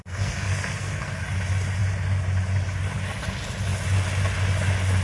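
Kubota rice combine harvesters running in the field, a steady low engine hum with a hiss above it. The sound cuts out completely for a moment just after the start.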